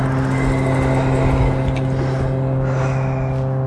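Cyrusher Ranger fat-tyre e-bike being ridden at a steady speed: an even motor hum over the rush of tyres and wind.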